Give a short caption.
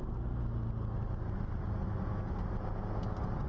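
C5 Corvette's V8 engine heard from inside the cabin while lapping a race track, revving up in rising pulls several times and easing off between them, over a steady loud low rumble.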